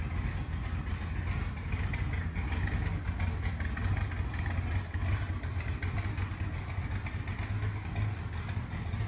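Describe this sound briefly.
A 1960s Corvette Sting Ray's 540 cubic inch big-block V8 idling steadily with a deep rumble.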